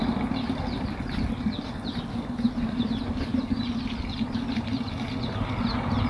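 Many small birds chirping, with quick short calls scattered throughout, over a steady low outdoor background hum.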